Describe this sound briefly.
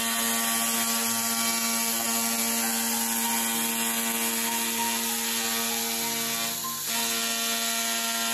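Handheld fiber laser cleaning head running in cleaning mode, ablating rust off a steel plate.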